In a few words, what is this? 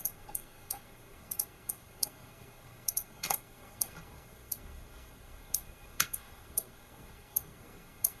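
computer mouse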